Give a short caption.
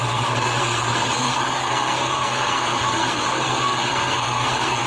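Creality 3D printer running mid-print: a steady fan whir with a low motor hum.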